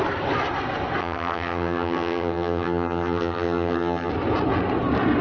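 Saab JAS 39 Gripen fighter in flight, its single Volvo RM12 turbofan jet engine making a steady, loud rushing rumble.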